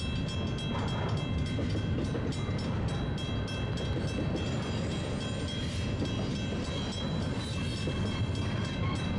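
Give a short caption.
Double-stack intermodal freight train rolling steadily through a grade crossing, its cars' steel wheels running on the rails. Over it, the crossing's WCH mechanical bell rings on without a break.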